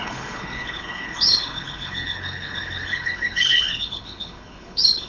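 Canaries chirping and singing: thin whistled notes and a short trill, with two sharp, loud chirps about one and a half seconds in and again near five seconds.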